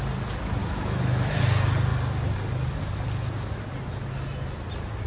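A motor vehicle passing on the street, its low engine hum and tyre noise swelling to a peak about one and a half seconds in and then fading, over street background noise.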